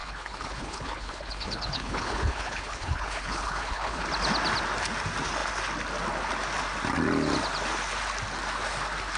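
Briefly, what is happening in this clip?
Water sloshing and splashing as a group of African elephants wade and swim.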